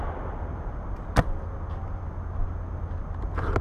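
A single sharp shot from a spring-powered SSG-10 airsoft bolt-action sniper rifle about one and a half seconds in, the loudest thing heard. A quick cluster of smaller clicks follows near the end, over a steady low rumble.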